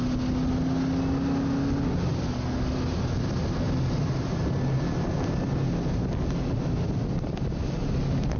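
Bass boat's outboard motor running at speed, with heavy wind noise on the microphone. It starts suddenly just after the opening and stays steady.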